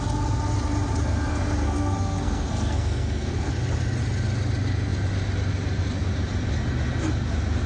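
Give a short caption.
Union Pacific freight train's diesel locomotive sounding its multi-note chord horn in two long blasts for the grade crossing.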